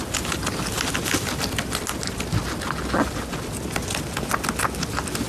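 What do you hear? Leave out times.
Guinea pigs chewing and tearing lettuce leaves: a faint, steady patter of small crunching clicks.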